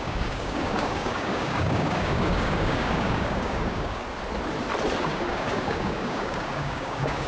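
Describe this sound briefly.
Sea water sloshing and lapping against the rock walls and the kayak hull as a sea kayak is paddled through a narrow sea cave, with paddle blades splashing in and out of the water. Wind buffets the microphone.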